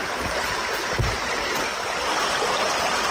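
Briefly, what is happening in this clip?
Shallow rocky creek trickling over stones, a faint, steady rush of running water.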